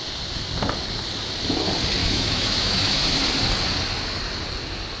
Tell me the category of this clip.
Sound effects > Vehicles